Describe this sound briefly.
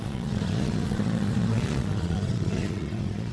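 Vintage car engine running as the car rolls slowly past, a steady, fast-pulsing low exhaust note.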